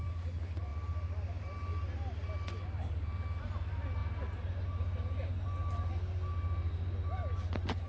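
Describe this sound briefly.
Truck reversing alarm sounding a steady train of evenly spaced beeps over a constant low rumble, with voices in the background.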